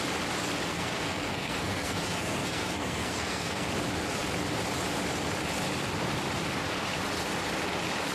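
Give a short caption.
Several vintage Massey-Harris 21 self-propelled combine harvesters running together while cutting and threshing wheat: a steady, even mechanical rumble and rushing wash from their Chrysler petrol engines and threshing gear.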